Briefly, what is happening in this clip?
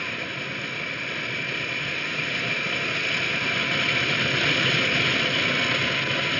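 Motorcycle on the move, heard from on the bike: a steady rush of wind over the microphone with the engine running underneath, its pitch rising a couple of times as the bike accelerates.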